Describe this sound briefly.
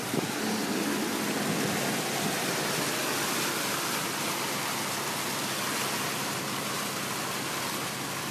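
Wind and rushing water on a moving boat.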